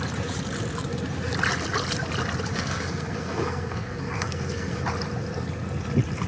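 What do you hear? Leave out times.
Water splashing and trickling as a wet fishing net is hauled in over the side of a wooden boat, with small scattered clicks over a steady low rumble.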